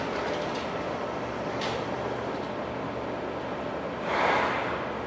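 Nisshinbo HIQ-1250 CNC turret punch running: a steady mechanical whir with one sharp knock about two seconds in, and a louder rushing swell near the end. The sound then cuts off abruptly.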